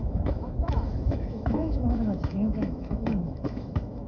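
An anyball, a ball on a cord, swung in rhythm so that it strikes the rock of the trail: a series of sharp thuds, the loud ones about every 0.8 seconds.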